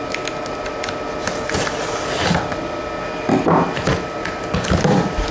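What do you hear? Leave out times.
Box cutter scraping and clicking along the packing tape of a cardboard box.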